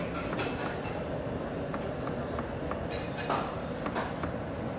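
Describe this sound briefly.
A steady, fairly loud low rumble of background noise, broken by a few short sharp clicks.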